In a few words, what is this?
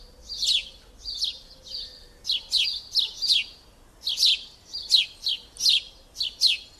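bird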